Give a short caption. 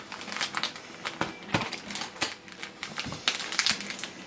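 Clear plastic wrapping crinkling as hands handle postcard packaging.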